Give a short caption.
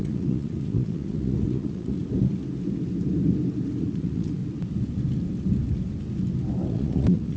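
Thunder rumbling on and on, swelling and fading several times, over steady rain.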